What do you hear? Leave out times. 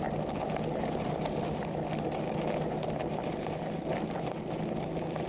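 Road and wind noise from riding on a road.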